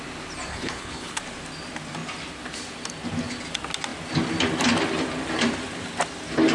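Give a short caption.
A motor vehicle's engine running.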